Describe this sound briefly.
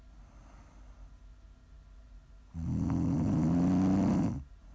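A sleeping person snoring.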